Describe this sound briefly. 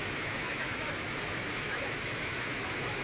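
Steady, loud rush of a waterfall pouring into its pool: an unbroken wash of falling water with no breaks.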